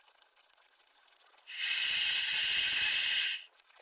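A scuba diver breathing through a full-face mask regulator, picked up by the mask's communication microphone: a loud, steady hiss of air lasting about two seconds, starting a little under two seconds in.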